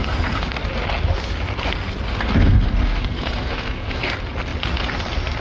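Crunching of footsteps on a gravel path, with low wind rumble on the microphone, broken by one short, loud low sound a little under halfway through.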